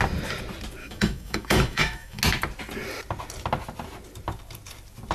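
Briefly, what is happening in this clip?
Scattered metallic clicks and knocks as motorcycle drum-brake shoes are fitted onto the brake backing plate and the parts are handled on a metal workbench; three louder knocks stand out.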